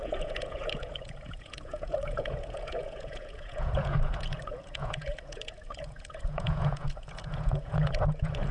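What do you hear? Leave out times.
Muffled underwater sound heard from inside a GoPro's waterproof housing: water sloshing and gurgling, with many scattered small clicks.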